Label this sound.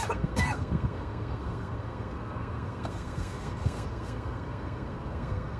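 animal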